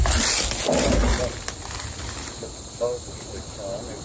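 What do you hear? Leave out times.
Rustling and knocking from handling and brushing.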